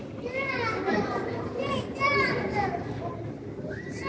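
Passers-by talking on a pedestrian street, among them a child's high-pitched voice chattering.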